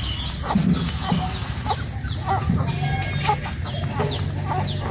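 Chickens: a run of short, high, falling peeps, about two to three a second, with a few low clucks, the loudest about a second in, over a low steady hum.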